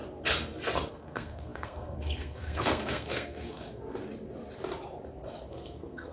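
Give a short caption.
Eating boiled crab: chewing and biting into the shell, with irregular sharp cracking snaps.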